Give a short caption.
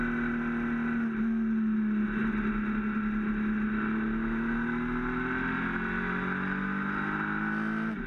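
Triumph Speed Triple RS 1050's inline three-cylinder engine running at road speed, its pitch rising and falling slowly with the throttle.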